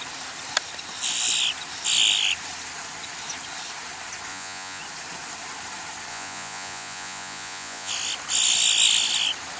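Grackle giving short, harsh, raspy calls: a pair early on and a run of longer ones late, over a steady outdoor hiss.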